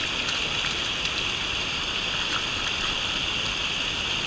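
Steady rushing of moving water, an even hiss with no change in level.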